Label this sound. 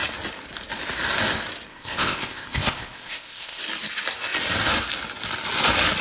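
tissue paper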